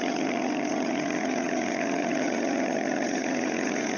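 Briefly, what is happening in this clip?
Modified John Deere garden pulling tractor's small engine running hard while pulling a weight sled.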